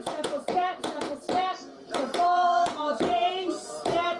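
Tap shoes' metal taps striking a stage floor in quick, uneven rhythmic clicks of steps and shuffles, with a voice singing along over the taps.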